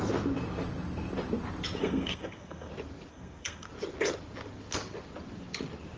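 Close-up mukbang eating of seafood-boil crawfish and crab: a person biting and chewing, with several sharp mouth clicks and smacks about one and a half to five and a half seconds in.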